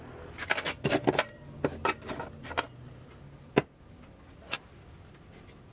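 Handling clatter of salvaged TV speakers and their plastic frames: a quick run of knocks and scrapes lasting about two seconds, then two single sharp clicks about a second apart.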